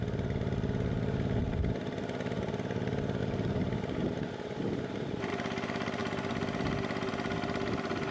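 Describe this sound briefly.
Two-wheel walking tractor's single-cylinder diesel engine running steadily under load as its steel cage wheels churn through deep, flooded paddy mud.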